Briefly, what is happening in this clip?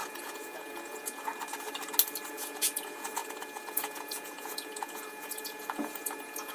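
Eating by hand: kerupuk crackers crunching and fried rice being chewed, giving irregular sharp crunches and mouth clicks, a few of them louder, over a steady background hum.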